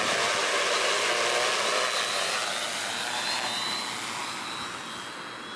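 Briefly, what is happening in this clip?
Tarot T810 hexacopter's 320 kV motors and 15-inch carbon props whining in flight.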